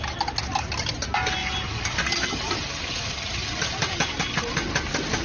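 An egg frying on a hot, oiled flat griddle for an egg roll, with frequent sharp clicks of metal utensils, over a steady low engine-like rumble.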